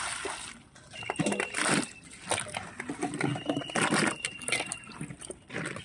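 Water pouring onto cut taro stems in an aluminium bowl, stopping about half a second in, followed by irregular splashes and knocks against the metal bowl as the pieces are washed in the water.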